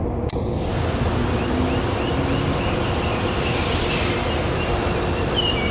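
Wind rumbling on the microphone, with faint birdsong: a run of short repeated chirps, then two clearer downward notes near the end.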